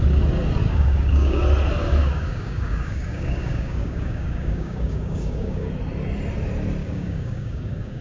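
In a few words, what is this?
traffic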